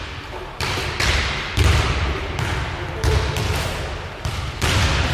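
Basketballs bouncing on a hardwood gym floor: about eight irregular thuds, each ringing briefly in the large hall.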